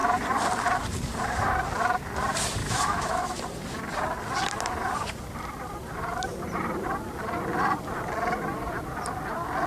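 A large flock of Canada geese on the water, honking and calling continuously in many overlapping calls.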